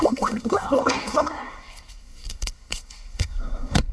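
Indistinct talking for about the first second and a half, then a quieter stretch with a few separate sharp clicks, a short hummed sound, and one loud click at the very end.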